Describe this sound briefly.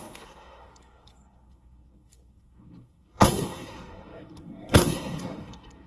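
Pistol gunfire: a long string of shots at an uneven pace, some in quick pairs, each with a short echo.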